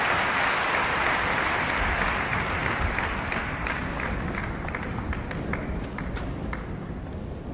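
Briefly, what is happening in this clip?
Concert hall audience applauding.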